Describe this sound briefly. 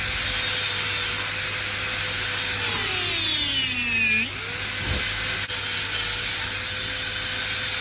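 High-speed dental handpiece whining as its bur cuts through the mesial contact of a lower first molar during crown preparation, over a steady airy hiss. The whine dips in pitch several times and climbs back.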